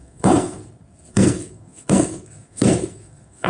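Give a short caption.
Sledgehammer repeatedly striking a Samsung Admire smartphone in a plastic bag on a concrete floor, smashing it.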